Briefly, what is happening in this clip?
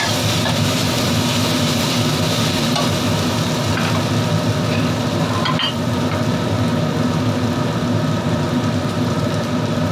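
Ground spice paste (bumbu) frying in hot oil in a wok.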